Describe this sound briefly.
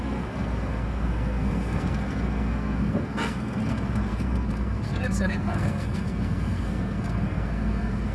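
Mitsubishi Pajero driving along a winding road, heard inside the cabin: steady engine hum and road noise.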